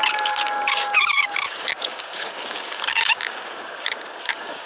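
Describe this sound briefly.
Wire crab nets rattling, clicking and scraping as they are handled and baited.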